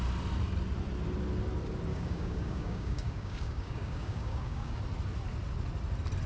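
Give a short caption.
Street traffic: a steady low rumble of passing motor vehicles, with faint voices under it.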